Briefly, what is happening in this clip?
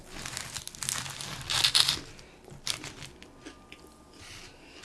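Crunching and crackling of crispy beer-battered onion rings being pulled apart and eaten close to the microphone, in irregular bursts.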